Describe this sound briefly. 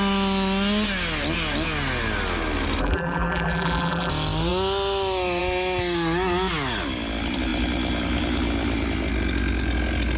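Two-stroke Stihl MS 461 chainsaw held at high revs, dropping to idle.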